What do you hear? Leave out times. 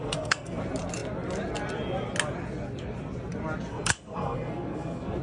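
Sharp metallic clicks and clacks as a folding rifle is swung open and locked into firing position.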